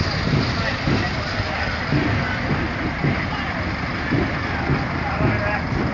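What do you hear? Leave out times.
Diesel engines of a float lorry and a fire engine running as they pass slowly close by, a steady low rumble, with spectators chatting.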